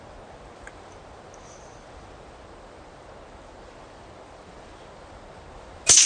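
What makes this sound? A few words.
rifle shot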